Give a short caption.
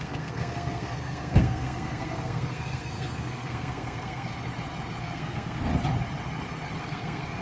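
Diesel engines of a JCB crawler excavator and a tipper truck running steadily, with a thump.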